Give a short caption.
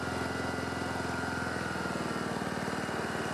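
Honda HRM215 lawn mower engine being pull-started.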